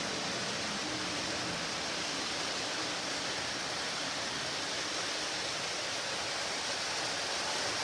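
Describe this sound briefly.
Several early-1950s Lionel O gauge trains running at once, including a twin-motor Santa Fe F3 diesel: a steady rushing whir of wheels on three-rail tinplate track and open-frame motors.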